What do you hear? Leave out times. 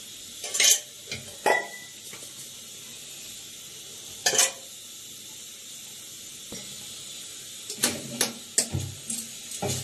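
Metal tongs clinking against an iron tawa and the steel gas stovetop while chapatis cook, in short scattered clanks.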